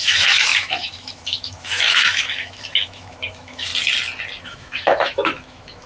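Breadcrumb-coated vegetable chops sizzling in hot oil in a kadai (wok), with a surge of loud sizzle each time one is slipped into the oil, about four in all. Two sharp knocks come a little after four and a half seconds in.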